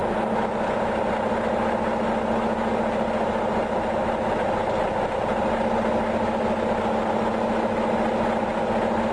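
Semi-truck diesel engine running steadily at low speed, a constant even drone with no change in pitch.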